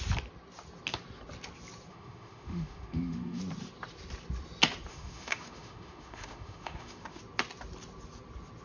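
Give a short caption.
Paper inserts rustling as they are handled and fitted onto a ring planner's rings.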